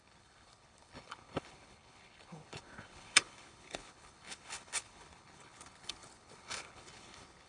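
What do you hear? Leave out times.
Cordless drill spinning a Power Planter garden auger into mulched soil.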